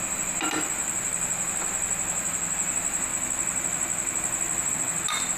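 Kitchen utensils clinking against a metal cooking pot: a quick double clink about half a second in, then a single sharper clink near the end, over a steady high-pitched whine.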